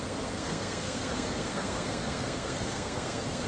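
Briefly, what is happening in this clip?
Fast, shallow mountain stream rushing over rocks: a steady, even wash of water noise.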